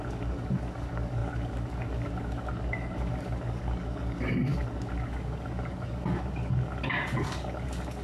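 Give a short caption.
Coconut-milk sauce bubbling in an aluminium pot, with a few sharp clinks of a metal spoon against the pot as seasoning goes in and the stew is stirred.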